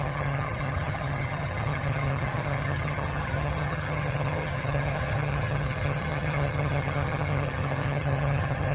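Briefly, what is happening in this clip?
Diesel engines of several tractors, Mahindra and Swaraj, running hard together under heavy load as they strain to pull a sugarcane-laden trailer out of the mud.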